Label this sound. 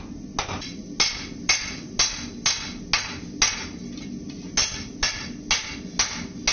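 hammer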